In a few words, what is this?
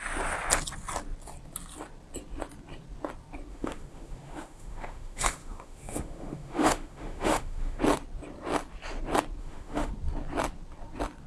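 chewing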